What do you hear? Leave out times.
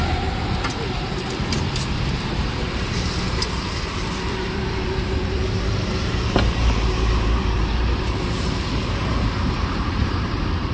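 Road traffic running steadily as a low rumble, with now and then a short sharp clink or knock.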